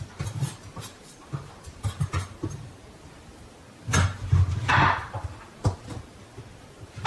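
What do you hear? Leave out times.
Dishes and kitchenware clinking and knocking as they are loaded into the dishwasher: a scattering of light clicks.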